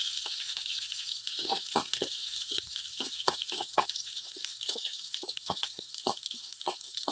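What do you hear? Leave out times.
Seasoning of curry leaves and cut aromatics sizzling in hot oil in a small pan.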